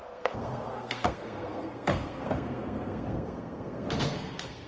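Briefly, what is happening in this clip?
Skateboard wheels rolling on a smooth skatepark floor, with many sharp knocks of the board throughout as the tail is popped and the board lands and slaps the ground during flatground tricks.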